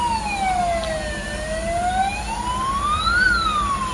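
Emergency vehicle siren wailing continuously in a slow cycle. The pitch falls for about a second and a half, rises to a peak about three seconds in, then falls again, over a steady low rumble.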